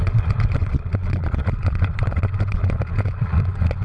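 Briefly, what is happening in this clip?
Wind rushing over the microphone and the rattle of a cyclocross bike ridden fast over bumpy grass, picked up through a camera mounted on its handlebars, with a steady low rumble and many small knocks.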